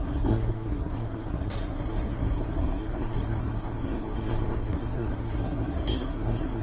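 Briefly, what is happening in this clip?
Diesel railcar running along the line, heard from inside the carriage: a steady drone of engine and rail noise, with a few sharp clicks.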